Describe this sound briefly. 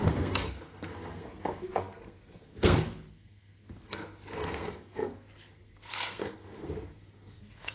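Bench vise being lifted out of a cardboard box and set down on a wooden workbench: knocks of the heavy vise and its handle against the wood.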